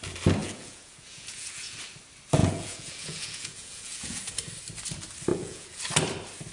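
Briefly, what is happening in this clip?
Metal engine parts and hand tools handled on a workbench: rustling with a few sharp knocks and clinks.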